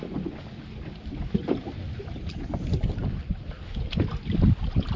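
Wind buffeting the microphone in irregular low gusts aboard a boat lying at anchor with no engine running, with a couple of light knocks.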